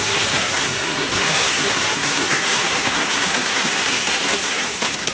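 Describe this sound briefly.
Twin-shaft industrial shredder tearing apart household appliances: a steady machine hum under continuous crunching and cracking of sheet metal and plastic.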